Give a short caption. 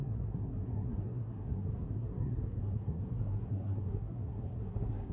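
Steady low engine and road hum of a car driving, heard from inside its cabin.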